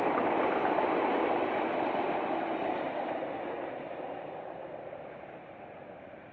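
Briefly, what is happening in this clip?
Level-crossing warning alarm sounding a repeating high-low two-tone pattern while a passenger train passes close by.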